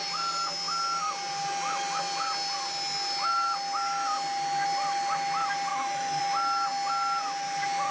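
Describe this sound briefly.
Home-made gantry CNC router carving wood: its high-speed spindle runs with a steady whine while the NEMA 23 stepper motors sing in short tones that rise, hold and fall as the axes sweep back and forth.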